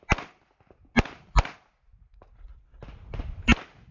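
Pistol shots fired in three quick pairs, the pairs about one to two seconds apart, from a 9mm major Open-division SPS Vista Star race pistol.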